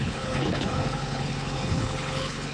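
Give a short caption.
JCB 3DX backhoe loader's diesel engine running steadily at working speed while the backhoe is operated.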